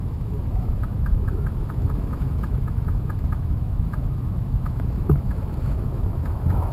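Low rumble of wind and movement on a body-worn camera's microphone. A run of faint quick ticks begins about half a second in, and one sharper click comes about five seconds in.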